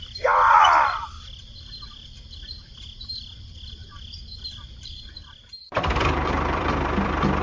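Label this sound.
motor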